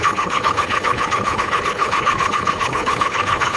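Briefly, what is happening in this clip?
Myford Tri-Leva lathe running steadily under power, with a boring head in the chuck skimming the boss on a small lathe's casting; a continuous machine hum with one strong steady tone.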